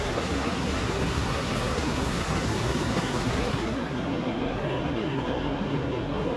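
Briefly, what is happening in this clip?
Rushing water of a mountain headwater stream, a steady loud rush.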